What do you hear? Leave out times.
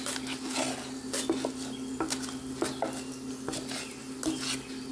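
Popped popcorn in a bowl giving scattered light clicks and crackles.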